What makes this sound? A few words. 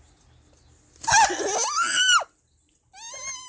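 human voice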